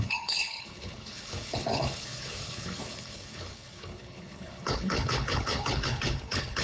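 Chili paste sizzling in oil in a wok while it is stirred, with a few sharp clicks of utensils on the pan. About four and a half seconds in comes a quick run of about a dozen utensil knocks against the wok, about five a second.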